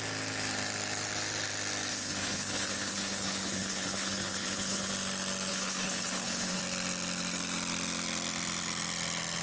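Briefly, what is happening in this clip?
Antique tractor engine running hard under full load while pulling a weight-transfer sled.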